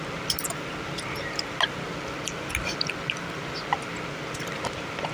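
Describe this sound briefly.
Close-miked ASMR chewing of purple sticky rice with mango: soft, faint wet mouth sounds with many scattered short clicks, from the mouth and from a metal spoon and fork on the plate.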